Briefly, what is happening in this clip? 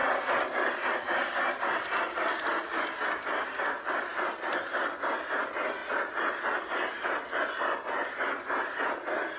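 G-scale model train of ore cars and a caboose rolling along garden railway track, its wheels making a steady, rapid, rhythmic clatter on the rails.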